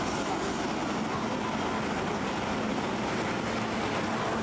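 Heavy traffic approaching on a highway: a Fuso diesel truck and intercity buses running up the road, a steady rush of diesel engine and tyre noise, with an engine drone growing stronger near the end.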